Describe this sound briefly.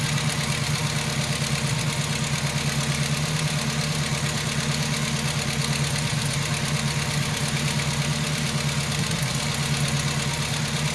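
Brantly B-2B helicopter's Lycoming four-cylinder piston engine idling steadily during start-up, with the main rotor turning slowly.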